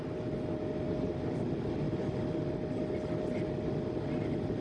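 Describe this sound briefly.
Airbus A220-300 airliner cabin noise: a steady rush of airflow and its Pratt & Whitney PW1500G turbofans.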